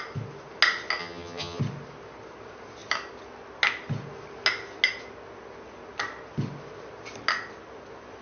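Wooden rolling pin clicking and knocking against a rolling board while rounds of momo dough are rolled out: irregular short knocks, roughly one or two a second, some with a dull thump.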